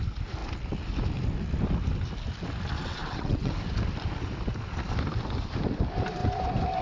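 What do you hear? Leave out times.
Mountain bike ridden over a dirt trail strewn with dry leaves: wind buffeting the microphone over the rumble of the tyres, with the bike clattering over bumps and two brief squeaks.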